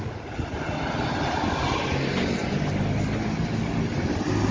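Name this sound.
car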